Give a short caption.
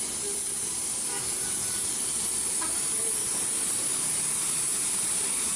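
Heavy rain hissing steadily on a wet road, with truck engines running low underneath.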